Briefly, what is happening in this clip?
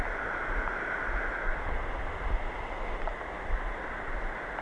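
Steady rushing of river water over rapids below a bridge, mixed with a low, uneven rumble of wind on the microphone.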